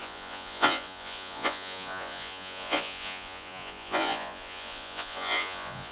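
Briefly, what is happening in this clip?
Kothu parotta mix of parotta pieces, egg and chicken curry sizzling steadily in a hot pan.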